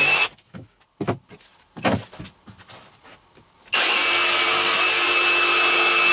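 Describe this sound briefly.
An electric jigsaw cutting a wooden board in two short spells with a pause between.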